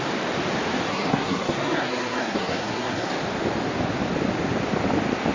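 Steady rushing noise of surf and wind on a beach.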